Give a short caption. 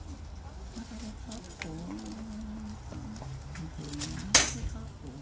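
Low voices talking in the background.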